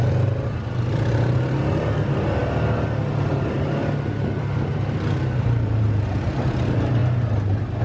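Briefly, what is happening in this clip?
A vehicle engine running with a steady low drone.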